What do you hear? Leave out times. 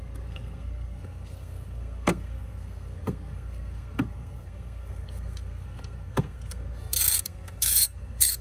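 Scattered sharp metallic clicks and clinks of hand tools working a bracket screw loose on a truck engine.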